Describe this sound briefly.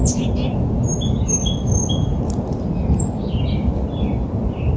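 Small wild birds chirping and calling, faint.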